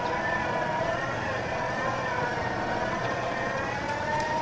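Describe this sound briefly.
Electric winch on a Toyota Land Cruiser whining under load as it pulls the truck through a muddy rut. The whine wavers slowly up and down in pitch with the changing strain, over the low, steady running of the diesel engine.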